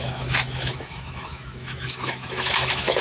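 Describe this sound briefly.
Long latex modelling balloons squeaking and rubbing against each other as they are twisted and wrapped together, in an irregular run of short scratchy squeaks and crackles.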